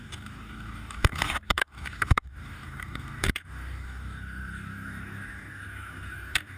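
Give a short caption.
ATV engine running steadily with a whine as the machine ploughs through deep snow.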